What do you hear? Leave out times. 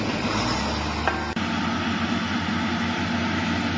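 Construction machinery engines running on a building site: a steady low drone that changes abruptly several times as the sound jumps between clips, with a higher steady whine in the later part.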